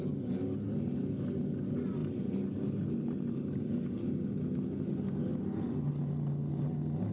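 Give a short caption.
Racing hydroplane engines running hard at speed on the water.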